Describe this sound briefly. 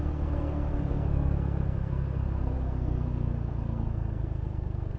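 Small motorcycle engine running on the move, its pitch falling slowly as the bike eases off.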